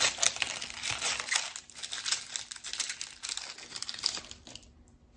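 Foil Pokémon booster pack wrapper crinkling and tearing as it is handled and opened by hand, a dense run of crackles that stops about a second before the end.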